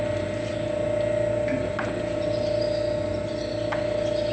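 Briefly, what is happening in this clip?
Electric screw oil press running as it cold-presses flax seed.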